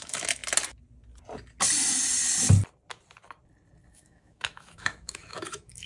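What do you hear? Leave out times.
A run of close-up handling sounds: many separate clicks and taps of objects being moved and set down.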